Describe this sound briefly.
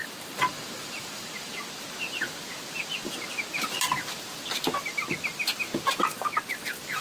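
A mixed flock of seven-week-old chicks (Copper Marans, Welsummer, Black Ameraucana and Barred Plymouth Rock) peeping and clucking.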